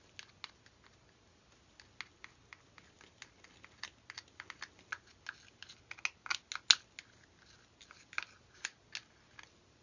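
Scattered light clicks and crinkles of a small plastic paint cup and stick being handled in nitrile gloves, busiest from about three and a half to seven and a half seconds in, with the loudest click about six and a half seconds in.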